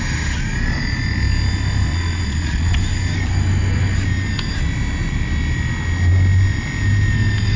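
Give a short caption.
The 1:14-scale metal RC backhoe's electric motor running with a steady whine and a low hum beneath while its arms are worked from the transmitter.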